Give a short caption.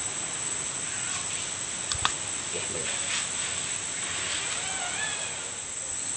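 Steady, high-pitched drone of insects shrilling outdoors, with a few faint clicks of small handling noises.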